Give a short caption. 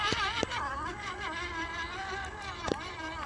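Electric motor and geared drivetrain of an RC4WD Gelände II 1:10 scale crawler whining under throttle as it climbs a loose dirt and rock slope, the whine rising and falling in pitch, with a few short clicks from the tyres and chassis on rock.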